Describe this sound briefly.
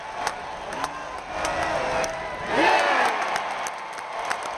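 Large ballpark crowd cheering and clapping.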